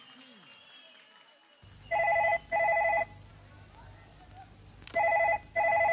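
Telephone ringing in a double-ring pattern: two short rings about two seconds in, then another pair about three seconds later, over a steady low hum.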